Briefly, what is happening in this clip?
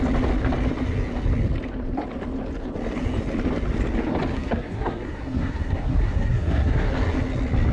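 Mountain bike descending a dirt and gravel singletrack: tyres crunching over the loose surface and the bike rattling and knocking over bumps, with constant wind rushing over the camera microphone.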